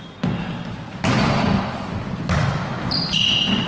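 Volleyball being struck by hand during a rally, with three sharp slaps about half a second, just over a second and two seconds in, each echoing in the gym hall.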